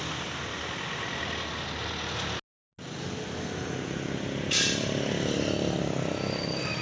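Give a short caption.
Steady street traffic noise.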